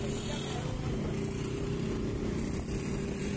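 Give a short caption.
Motorcycle engine running steadily while riding through city traffic, with a continuous hum.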